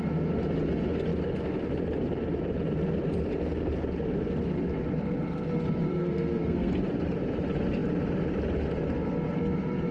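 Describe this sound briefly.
Takeuchi TL250 compact track loader running hard with its hydraulic brush cutter attachment spinning, a loud steady drone as it mows dry grass and brush.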